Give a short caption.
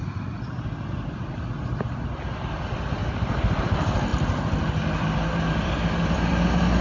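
Motor vehicles passing on a road.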